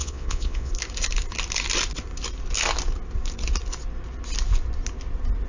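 Foil wrapper of a trading-card pack crinkling in the hands and being torn open, a run of sharp crackles that is thickest between a half and two and a half seconds in.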